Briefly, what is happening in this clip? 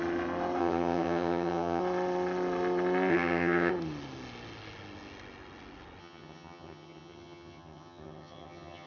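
Engine and propeller of an AJ Laser radio-controlled aerobatic airplane running at high power through manoeuvres, its note rising and falling.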